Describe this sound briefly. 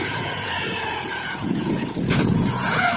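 Mahindra tractor's diesel engine labouring under load as it hauls a loaded trailer through mud. The revs climb and fall again and again, with black smoke from the exhaust as it strains.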